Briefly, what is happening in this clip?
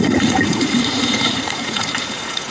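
Scuba regulator exhalations underwater.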